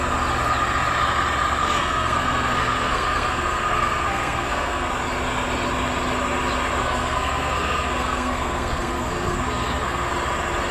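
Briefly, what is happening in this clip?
LORAM rail grinding train passing at work, its grinding stones on the rails making a steady grinding noise over a low hum.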